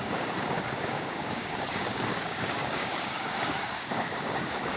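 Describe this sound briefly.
Wind blowing across the microphone over choppy surf.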